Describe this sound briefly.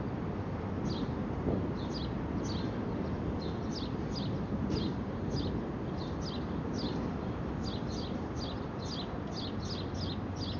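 Small birds chirping over and over in quick, high, falling notes, in bursts throughout, over a steady low rumble.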